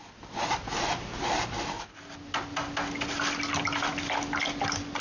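Paintbrush being rinsed in a plastic water cup: watery swishing, then, from about one and a half seconds in, quick irregular clicks and drips as the brush knocks against the cup, over a low steady hum.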